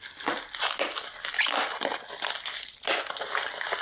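Black plastic bag holding the 3D printer's LCD screen crinkling and rustling as hands open it, with several sharp crackles, the loudest about two and three seconds in.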